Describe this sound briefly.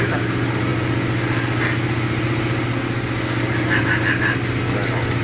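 A machine engine running steadily: a low, even drone with a constant hum, unchanging throughout.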